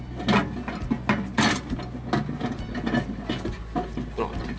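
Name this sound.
turntable plate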